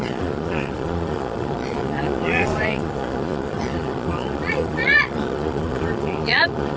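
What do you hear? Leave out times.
Large drum fan running with a steady hum. A few short shouts rise over it.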